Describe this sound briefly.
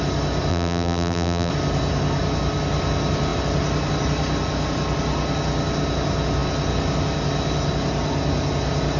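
A wake-surf tow boat's inboard engine running at a steady speed, one constant drone with no change in pitch, over the rush of water from the boat's wake.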